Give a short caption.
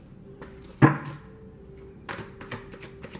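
A deck of tarot cards being shuffled by hand: a long run of quick papery clicks, with several louder taps as the deck is knocked or cut against the table.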